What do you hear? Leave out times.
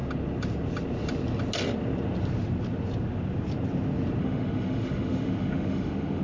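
A manual car's engine idling, heard from inside the cabin, with faint regular ticking throughout.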